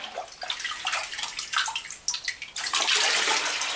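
Water splashing and sloshing as a sump pit is bailed out by hand with a container, its electric sump pump dead from a power outage. The splashes come in short irregular bursts, with a longer, louder rush of water in the last second or so.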